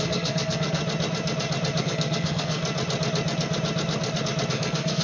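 Computerized embroidery machine stitching at speed: a steady motor hum with a rapid, even rhythm of needle strokes.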